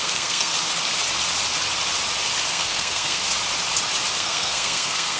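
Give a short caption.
Steady rain: an even hiss with faint, scattered drop ticks, unchanging throughout.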